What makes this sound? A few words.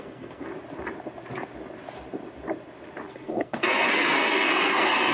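wind and rain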